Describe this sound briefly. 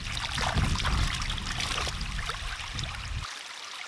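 Shallow stream trickling over rocks, with short splashes and clicks of hands rinsing something in the water.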